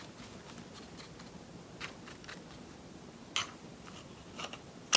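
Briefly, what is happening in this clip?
Light taps and clicks of a paintbrush being flicked to spatter red watercolour drops onto paper.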